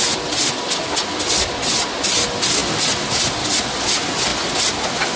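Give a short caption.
Electric arc welding on steel square tubing: an irregular crackle and sputter from the arc, coming in runs with short pauses.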